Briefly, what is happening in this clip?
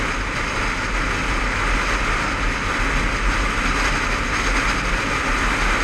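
Riding on a Honda CBF500 motorcycle: a steady rush of wind noise over a helmet-mounted action camera, with the bike's running engine underneath.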